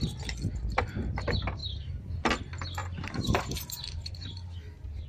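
Keys jangling on a key ring while a key unlocks a SEAT Ibiza hatchback's tailgate, with a few sharp clicks from the lock and latch as the hatch is released and lifted open.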